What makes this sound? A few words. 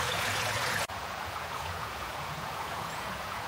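stream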